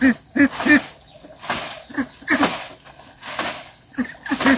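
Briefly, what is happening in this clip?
Farm fowl calling in short repeated calls, several in quick runs, with rustling sounds between them.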